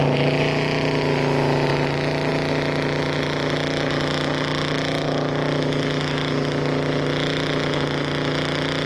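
Pickup truck doing a burnout: its engine held at one steady pitch while the rear tyres spin on the pavement.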